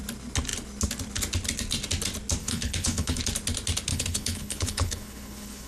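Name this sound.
computer keyboard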